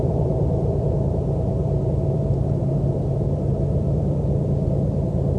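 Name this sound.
freight train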